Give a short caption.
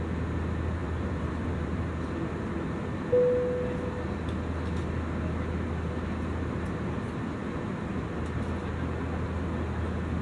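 Steady in-flight cabin noise of an Airbus A320-200ceo: the engine and airflow drone, with a low hum underneath.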